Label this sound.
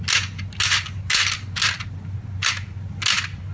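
puzzle pieces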